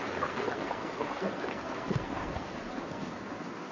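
Shallow, rocky mountain stream running steadily over stones, with a few faint clicks and small splashes.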